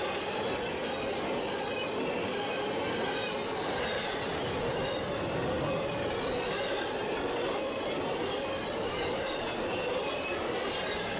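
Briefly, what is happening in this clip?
Container well cars of a CSX intermodal freight train rolling past close by: a loud, steady rush of steel wheels on rail, with wavering tones and faint repeated clicks as the wheels pass over the rail joints.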